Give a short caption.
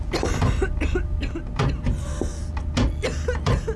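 Scattered clicks, clinks and knocks of small objects being handled.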